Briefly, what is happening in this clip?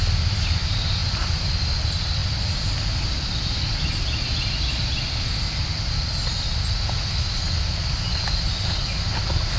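Outdoor ambience: a steady low rumble under a constant high-pitched hiss, with scattered faint chirps.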